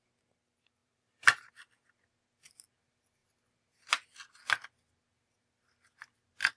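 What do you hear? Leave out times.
Small hard varnished paper bracelet pieces clicking and tapping as they are handled and set down on a folded paper tray. There are four sharp clicks.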